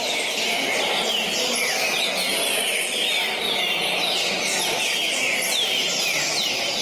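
Many caged green-winged saltators (trinca-ferro) singing at once in a tournament chorus. Short falling whistled phrases overlap continuously, over a low hall murmur.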